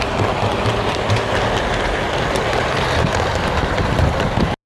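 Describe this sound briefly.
HO-scale model train running on sectional track: a steady rolling rattle of wheels on rails with scattered clicks at the rail joints.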